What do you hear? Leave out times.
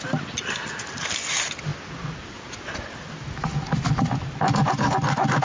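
A bare hacksaw blade, held in the hand, sawing through the rim of a plastic bucket in fast back-and-forth strokes. It comes in several bouts with short pauses.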